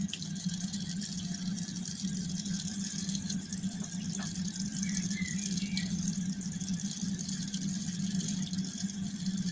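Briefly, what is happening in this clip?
Reef aquarium water circulating and trickling steadily, over a constant low pump hum.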